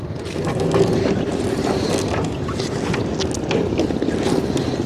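Small boat's motor running steadily, with scattered light knocks and clicks throughout, likely from net and gear being worked on the boat.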